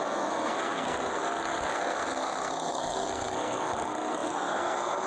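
Purestock stock cars racing around a short oval: a steady, loud wash of engine noise as the field circulates and passes.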